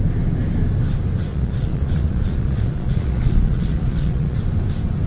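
Cotton pad rubbing powdered pastel chalk onto paper along the edge of a paper mask, in quick, even back-and-forth strokes about three a second, over a steady low hum.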